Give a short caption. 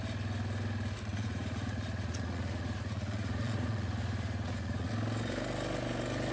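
Quad bike (ATV) engine running at a steady low drone under way, the revs picking up a few times.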